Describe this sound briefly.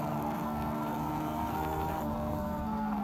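Ducati sportbike engine under way on track, over heavy wind rush.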